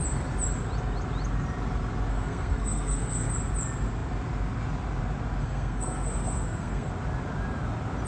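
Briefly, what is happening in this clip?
Heavy construction machinery running at a distance: a steady low engine rumble.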